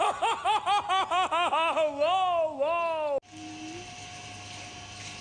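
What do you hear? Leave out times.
Rapid, high-pitched laughter in quick repeated bursts, slowing into a few longer drawn-out ones.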